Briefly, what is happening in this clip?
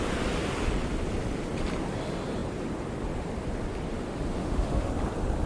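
Ocean surf breaking and washing up the beach in a steady roar, with wind rumbling on the microphone.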